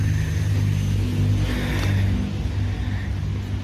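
Road traffic beside the median: a low, steady engine hum, with a vehicle's passing noise swelling and fading about halfway through.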